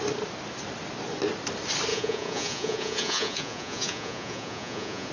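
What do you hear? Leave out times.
A sheet of origami paper being folded and creased by hand on a tabletop: faint scattered rustles and crinkles with a few sharp clicks.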